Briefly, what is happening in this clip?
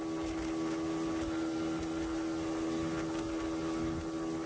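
Outboard motor of a 19-foot Robalo boat running steadily at planing speed.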